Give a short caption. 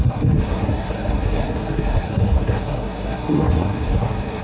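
Parrot Anafi quadcopter's propellers humming steadily overhead, the pitch wavering as it holds against strong wind.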